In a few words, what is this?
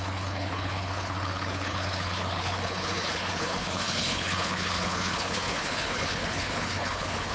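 tractor engine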